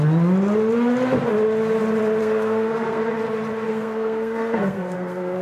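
Rally car engine pulling hard on a gravel stage. The revs climb for about a second and a half, then drop with an upshift and hold nearly steady, with another shift about four and a half seconds in. The sound fades as the car drives away.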